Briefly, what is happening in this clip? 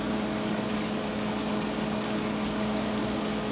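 Hybrid striped bass fillets frying in hot oil in a skillet: a steady sizzle, over a constant low hum from the kitchen exhaust fan.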